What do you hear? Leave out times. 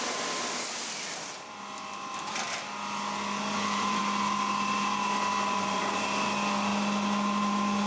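A web-fed label printing machine running, its paper web feeding over the rollers: a steady mechanical whir with a low hum and a fainter, higher whine.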